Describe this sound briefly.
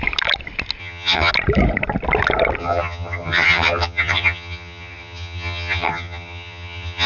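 Water sloshing and splashing against a camera's waterproof housing held just under the surface.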